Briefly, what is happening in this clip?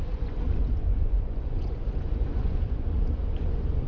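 Steady deep rumble with a faint hum above it from the Houtmangracht, a Spliethoff multipurpose cargo ship, as its engine and propeller drive it past close by through the ship canal.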